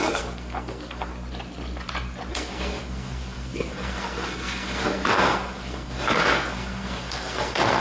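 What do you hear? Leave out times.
Close-miked eating of king crab legs: a handful of short, breathy mouth-and-nose sounds.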